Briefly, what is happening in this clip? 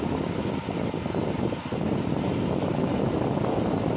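Desktop 3D printer running as a print finishes.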